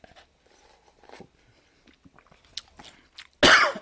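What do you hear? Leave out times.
A person eating close to the microphone: quiet chewing and small mouth clicks.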